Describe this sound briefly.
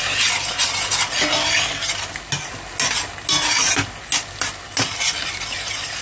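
A metal spoon stirring chopped tomatoes and ketchup sautéing in a stainless steel pot, with repeated scrapes and clinks against the pot over a low sizzle.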